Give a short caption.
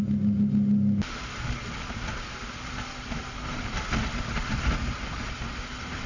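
A speed boat's engines running flat out, a steady, unchanging drone.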